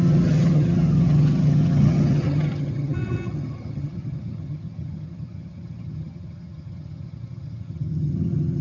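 A truck engine revs hard under load while trying to pull a stuck SUV out of the mud, its pitch climbing over about three seconds before it drops back. A short horn beep comes about three seconds in. A second hard, steady rev starts about eight seconds in.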